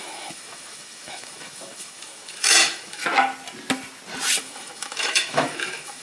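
Cutlery and dishes clattering together in a few short knocks, the loudest about two and a half seconds in.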